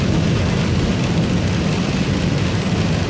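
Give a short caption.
Heavy rain pelting a car's roof and windshield, heard from inside the moving car: a loud, steady hiss over a low, even rumble from the tyres and road.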